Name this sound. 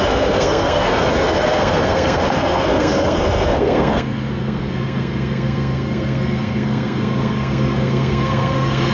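train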